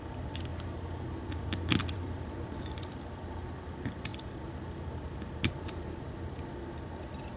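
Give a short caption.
Lock pick and tension wrench working the pin tumblers of an American Lock 1100 padlock: irregular small, sharp metallic clicks and light scraping as the pins are picked.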